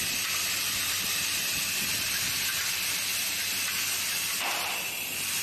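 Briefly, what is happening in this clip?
Vibratory bowl feeder of a screw-and-washer assembly machine running: a steady hiss with a low, even hum, as the screws and washers rattle along its tracks.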